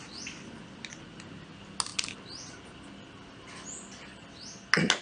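Small birds chirping faintly, short falling chirps repeated through the background. A couple of sharp clicks about two seconds in and a louder clatter of knocks near the end come from a cordless drill body being handled and set down on a tile floor.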